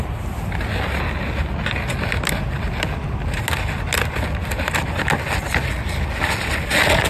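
Close handling noise: crinkling and rustling with scattered sharp clicks, typical of plastic food packaging such as an onigiri wrapper being handled. A steady low rumble runs underneath.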